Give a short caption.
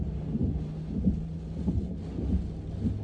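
Hurricane wind gusting and buffeting the microphone in low, irregular surges.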